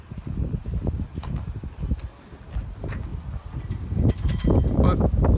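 Wind buffeting the microphone: an uneven, gusty low rumble, with a few faint knocks a little after the middle.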